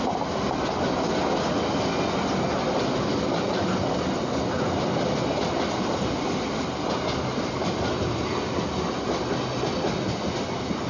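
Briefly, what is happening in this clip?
A pair of Freightliner Class 86 electric locomotives hauling a container freight train past.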